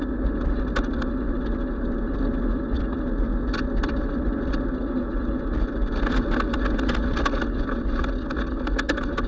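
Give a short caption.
Wind buffeting and road rumble on the microphone of a camera riding on a moving bicycle.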